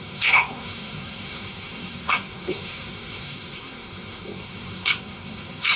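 Long-handled metal ladle knocking and scraping against a large metal wok as spice paste is stirred, with several sharp clinks a second or more apart over a steady low hum.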